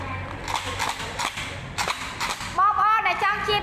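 A product packet being handled and crinkled, making a string of sharp crackling snaps for about two seconds; a woman starts speaking near the end.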